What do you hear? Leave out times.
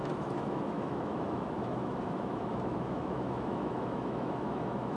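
A car heard from inside its cabin pulling away from a stop and accelerating.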